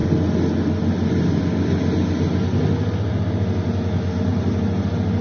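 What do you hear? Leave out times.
Hitachi hydraulic excavator's diesel engine running steadily.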